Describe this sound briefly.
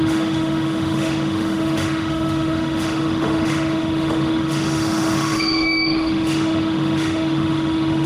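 A motor running with a steady hum.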